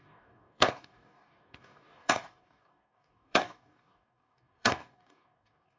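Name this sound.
gunshot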